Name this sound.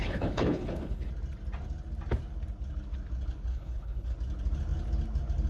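dump truck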